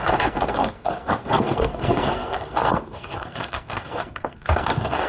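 Cardboard packaging scraping and rustling, with irregular light clicks and knocks, as a boxed toy model and its cardboard inserts are worked out of the box.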